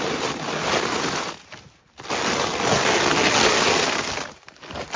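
Crackling rustle of stiff sheet material being handled, coming in three stretches of a second or two each.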